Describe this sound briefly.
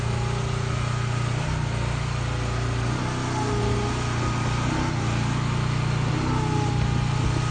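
Engine running steadily, powering the cable puller that draws the new HDPE sewer pipe through the ground.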